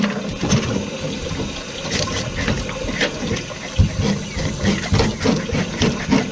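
Handheld fish scaler scraping the scales off a crappie on a wet steel cleaning table: quick repeated rasping strokes, with a steady wash of running water underneath.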